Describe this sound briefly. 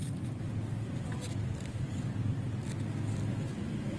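Steady low background rumble, with a few faint light scratches and clicks as a cat's paw bats a dry leaf on a terrazzo floor.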